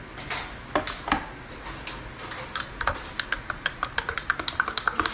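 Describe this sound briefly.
Metal teaspoon stirring in a ceramic mug.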